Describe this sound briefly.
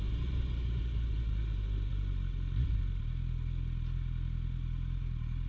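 Suzuki GSF1250S Bandit's inline-four engine running at a steady cruise on a street ride.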